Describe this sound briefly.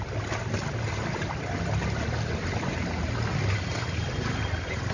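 Floodwater rushing and swishing along a flooded street, over a steady low rumble.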